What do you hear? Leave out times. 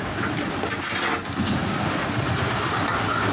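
Steel trowel scraping and tapping on wet cement mortar while a slab top is smoothed.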